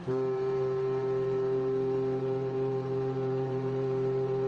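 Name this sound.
ship horn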